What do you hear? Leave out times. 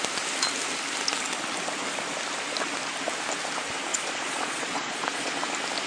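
Panko-breaded beef cutlet frying in hot oil in a cast iron skillet.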